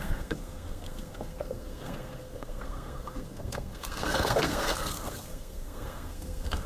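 Water sloshing against a boat's hull, with a brief splash about halfway through. A faint steady tone hums underneath.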